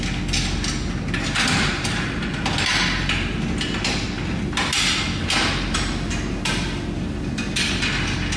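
Irregular metallic clicks and short scrapes, roughly one a second, from hand-tool work on the aluminum shelf frame while the reagent shelf is being fastened.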